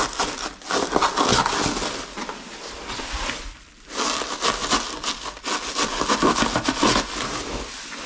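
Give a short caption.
Plastic stretch wrap crinkling and tearing as it is cut with a cleaver and pulled off a coiled bundle of mountain bike tyres.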